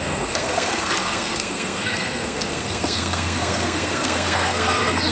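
River water lapping and trickling around pygmy elephants bathing in it, under a steady high-pitched whine and faint voices. Two short falling chirps sound, one a little past the middle and one near the end.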